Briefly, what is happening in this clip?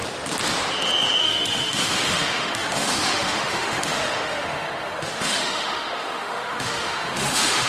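Volleyballs being hit and bouncing on a gym floor.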